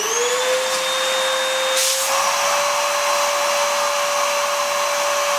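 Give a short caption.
Plastic vacuum storage bag crinkling and rustling as it is smoothed by hand.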